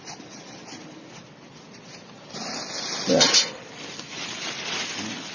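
Black plastic garbage bag rustling and crinkling as it is pulled out of a metal bucket and handled, becoming loud about a third of the way in and loudest a little past halfway.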